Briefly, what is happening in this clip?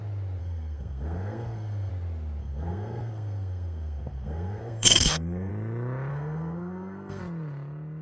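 A 2019 Mercedes-Benz C300's turbocharged four-cylinder engine through an Armytrix full exhaust, revved repeatedly at a standstill: about six quick blips that rise and fall in pitch.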